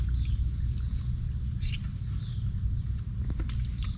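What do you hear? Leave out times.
Water sloshing.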